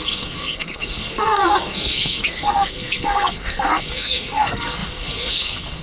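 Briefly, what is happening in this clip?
A flock of ducklings peeping.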